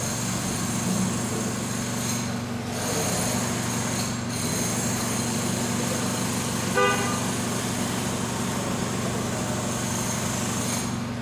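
Steady drone of vehicle engines running in a street, broken once, about seven seconds in, by a single short car horn toot.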